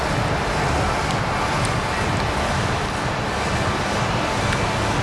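Steady low rumble of outdoor background noise with wind on a clip-on microphone; no distinct event stands out.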